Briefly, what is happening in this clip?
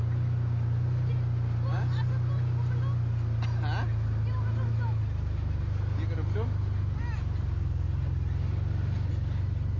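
Side-by-side UTV engine running with a steady drone while driving.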